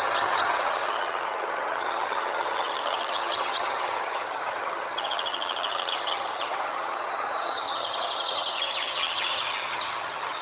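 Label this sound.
bird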